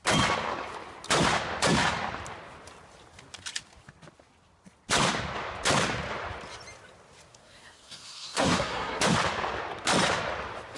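Shotgun fired eight times in three strings: three shots, then two, then three. Each shot is a sharp report followed by a long echoing tail.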